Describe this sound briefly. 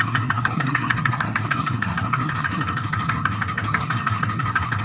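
Single-cylinder diesel engine of a Quick two-wheel hand tractor running with a rapid, even chugging.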